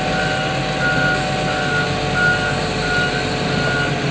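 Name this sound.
heavy equipment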